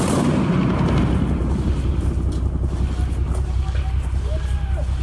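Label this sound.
gunfire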